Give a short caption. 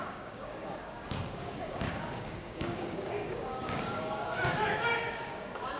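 A basketball bouncing on an indoor court floor during a game, in scattered sharp thumps, mixed with players' and spectators' shouting voices that echo in a large sports hall.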